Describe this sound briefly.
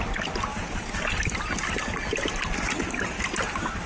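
Scattered small clicks and rustles of a plastic insecticide bottle and measuring cup being handled and uncapped, over a steady low rumble of wind on the microphone.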